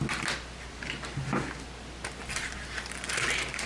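Diamond painting canvas and its clear plastic protective film being handled and smoothed flat: a few short, scattered crinkles and rustles.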